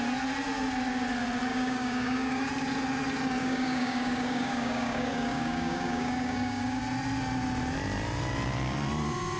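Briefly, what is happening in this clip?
Quadcopter drone's propellers and motors humming steadily, heard from its own onboard camera.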